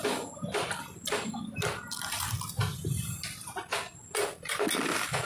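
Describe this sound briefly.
Close-miked chewing of a mouthful of rice and fish eaten by hand.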